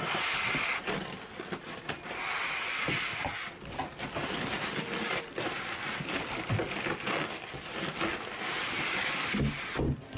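Plastic wrapping rustling and crinkling, with polystyrene packing blocks and cardboard scraping and creaking as a packed printer is pulled out of its box. It comes in several long rustling stretches, with sharper knocks and clicks near the end.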